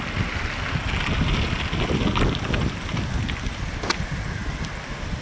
Sound effects > Vehicles
Car 2025-11-02 klo 13.27.56
Sound recording of a car passing by in windy conditions. Recording done next to Hervannan valtaväylä, Hervanta, Finland. Sound recorded with OnePlus 13 phone. Sound was recorded to be used as data for a binary sound classifier (classifying between a tram and a car).
Car, Field-recording, Finland